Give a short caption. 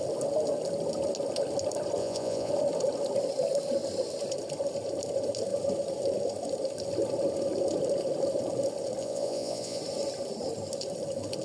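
Underwater ambience on a scuba dive.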